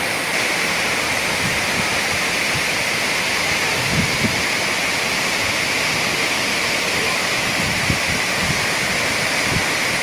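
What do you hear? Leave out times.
Tortum Waterfall, a large waterfall, pouring over a cliff: a loud, steady rush of falling water.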